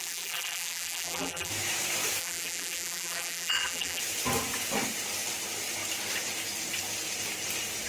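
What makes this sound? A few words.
frying food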